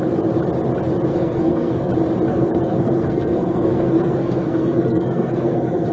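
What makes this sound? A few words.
car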